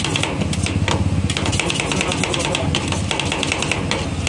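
Two metal spatulas chopping fruit into the cream mix on the steel cold plate of a rolled ice cream machine. It is a rapid clatter of metal striking metal, several strikes a second, broken by short pauses.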